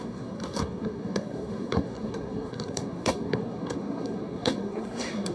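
Hands struggling to open a toy's cardboard box: scattered sharp clicks and snaps of the packaging, the loudest about three and a half seconds in, over a steady low hum.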